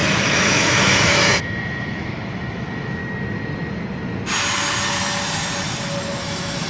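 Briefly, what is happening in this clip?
Taxiing military jets, heard in several edited shots. First an A-10 Thunderbolt II's TF34 turbofans run with a steady whine. After cuts it drops quieter for a stretch.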